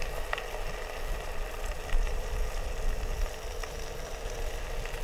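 Low wind-on-microphone rumble and tyre noise from a Onewheel electric board being ridden along a trail, with a steady faint hum and a couple of light ticks.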